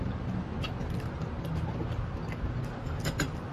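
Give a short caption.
A few short, sharp clicks as fingers pick flesh off a fish on a ceramic plate, over a steady low hum.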